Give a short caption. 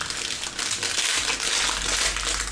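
Clear plastic shrink-wrap being torn off a trading-card box and crumpled in the hand: a continuous, irregular crinkling and crackling.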